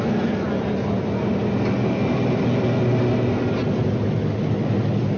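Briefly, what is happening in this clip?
A boat's engine running steadily, a low hum under a rushing wash of water.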